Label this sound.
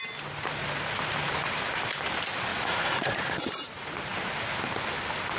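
impact wrench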